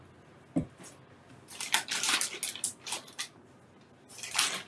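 Jars and containers being handled at a table: a soft thump just under a second in, then two spells of rustling and light knocking as jars are picked up and moved.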